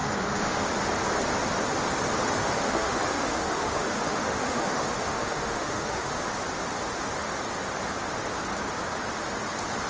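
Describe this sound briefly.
Heavy rain pouring steadily through trees and onto grass.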